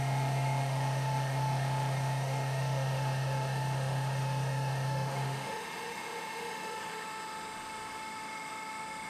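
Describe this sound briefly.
Milling machine spindle running, cutting an aluminium block, as a loud steady whine with several fixed tones.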